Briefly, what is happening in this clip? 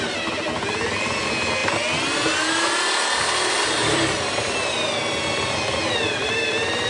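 Electric drill mounted in a homemade wooden mortising jig, running continuously while boring a mortise into a timber beam.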